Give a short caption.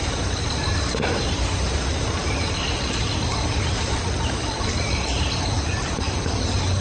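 Forest ambience.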